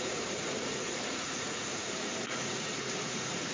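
Zucchini and carrots sizzling in butter in a stainless steel pan: a steady hiss, with a single sharp tick about two seconds in.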